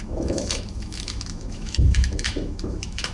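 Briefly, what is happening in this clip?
Crisp crackling and snapping of a raw green pepper being torn apart by hand.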